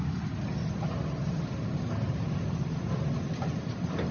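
Steady low mechanical hum of running machinery, with a few faint clicks.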